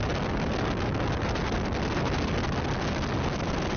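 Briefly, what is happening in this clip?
Strong wind buffeting the microphone: a loud, steady rumble with no pause.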